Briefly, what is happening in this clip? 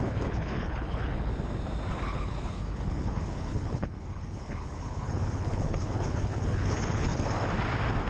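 Motorcycle engine running under way, with strong wind rush on the microphone.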